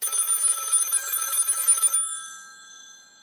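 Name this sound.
telephone bell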